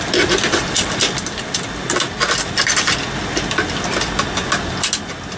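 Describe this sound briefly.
Plastic housing parts of a metal detector being handled and snapped together, a string of irregular sharp clicks and taps as the flanged catches are fitted into each other.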